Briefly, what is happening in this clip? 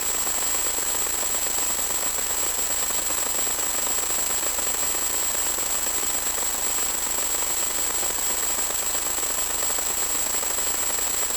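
Steady static hiss with a constant high-pitched whine, unchanging throughout: noise on the audio channel of an analog 1.2 GHz FPV video link rather than any sound from the plane, since it does not change when the motor is throttled off.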